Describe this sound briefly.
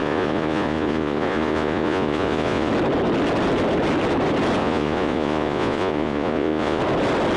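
Motor scooter running at speed, about 60 km/h, with heavy wind buffeting the microphone, loud and steady throughout.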